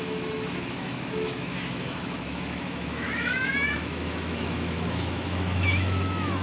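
Domestic cat meowing twice, a short call about three seconds in and a falling one about five and a half seconds in, over a low steady rumble that swells in the second half.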